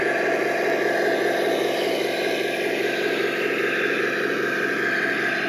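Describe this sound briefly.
Tamiya 1/16 King Tiger RC tank running steadily: a continuous engine-like drone with a higher whine above it.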